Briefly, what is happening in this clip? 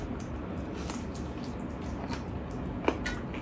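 Eating with the fingers from a steel plate: scattered clicks and wet smacks of fingers and rib bones on the plate and of lips.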